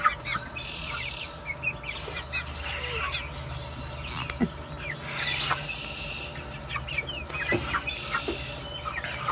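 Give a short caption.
Backyard hens clucking and calling quietly as they peck at cranberries, with scattered short clicks, over a faint steady hum.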